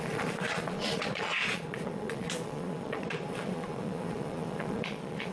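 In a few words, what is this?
plastic packaging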